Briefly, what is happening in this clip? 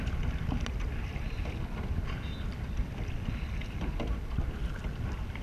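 Kayak paddle strokes splashing and water dripping off the double-bladed paddle, over a steady wind rumble on the microphone.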